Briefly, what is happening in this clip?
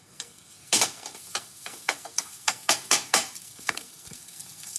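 Fried rice with roast pork and egg sizzling in a frying pan on a gas burner while a spatula stirs and scrapes it, clicking against the pan. Several louder knocks stand out among the stirring clicks.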